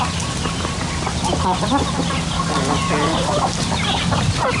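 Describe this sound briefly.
A flock of native chickens clucking softly here and there while they peck feed off the ground.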